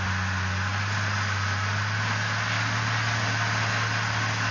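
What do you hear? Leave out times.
Off-road Jeep's engine working at low revs as it crawls up a rock ledge.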